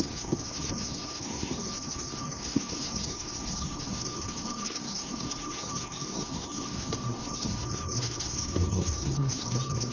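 800-grit sandpaper disc rubbed by hand back and forth over a plastic headlight lens, scrubbing off the rough, yellowed oxidized surface. A steady high hum runs under the rubbing throughout.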